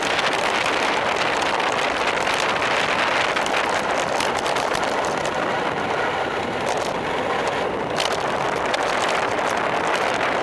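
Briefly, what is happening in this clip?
Wind rushing steadily and loudly over the microphone of a camera on a road bike descending at speed.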